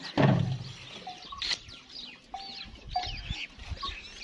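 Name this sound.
camel bell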